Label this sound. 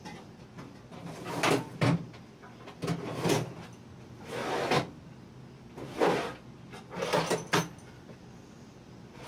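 metal parts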